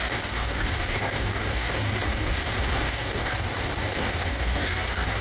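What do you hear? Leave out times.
Steady rain pattering.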